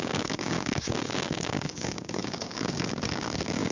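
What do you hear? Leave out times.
Kick scooter's small wheels rolling fast over rough, cracked pavement.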